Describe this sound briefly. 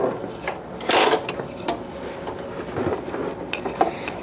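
Papers, a folder and a bag being handled and gathered up at an office desk: rustling, light knocks and clatter.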